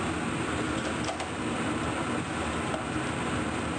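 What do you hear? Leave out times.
Steady whooshing hum of a kitchen exhaust fan running throughout, with a spoon stirring thick vegetables in a steel pot.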